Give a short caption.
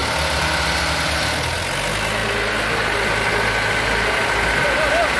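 Mahindra 475 DI tractor's diesel engine working under load as it tows a bus stuck in mud, its note shifting several times as throttle and load change.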